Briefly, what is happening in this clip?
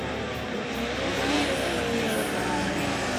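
Group A saloon race car engines revving hard as a pack of cars approaches.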